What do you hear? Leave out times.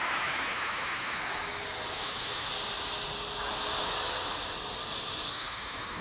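NSW C38-class steam locomotive 3801 blowing off a loud, steady hiss of steam from its cylinder drain cocks as it gets under way.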